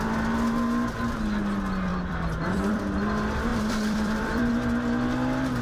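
Citroën Saxo Group A6 rally car's 1.6-litre four-cylinder engine running hard at speed, heard from inside the cabin. Its pitch sags through the first half, jumps back up about two and a half seconds in, holds, then drops near the end.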